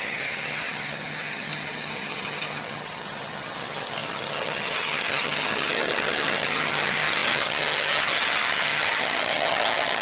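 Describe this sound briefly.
Lionel O-gauge freight cars rolling on plastic FasTrack: a steady rattling clatter of small wheels on the rails.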